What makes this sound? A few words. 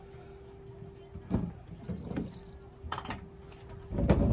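handling noise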